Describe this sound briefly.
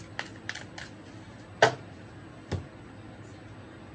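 Tarot cards being shuffled and dealt onto a tabletop.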